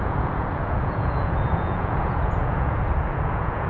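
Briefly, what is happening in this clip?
Songbirds calling.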